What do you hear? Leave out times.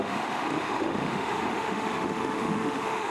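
Heavy diesel dump trucks running.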